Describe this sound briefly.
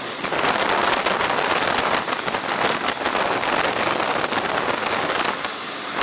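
Wind rushing over the microphone of a camera on a moving road bicycle, mixed with tyre noise on asphalt, rising and falling in gusts and louder in long stretches.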